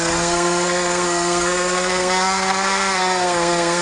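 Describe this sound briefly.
Small racing motorcycle engine heard onboard at high revs.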